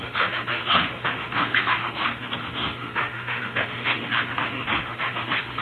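Boxer dog panting faintly in quick, short breaths, about three or four a second.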